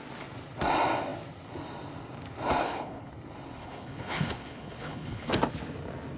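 A person breathing heavily: two loud gasping breaths a little under two seconds apart, followed by two short clicks.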